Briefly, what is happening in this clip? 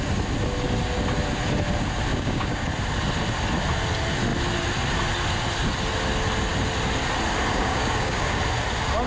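Steady wind and road noise on a handlebar-mounted camera during a road-bike ride in traffic.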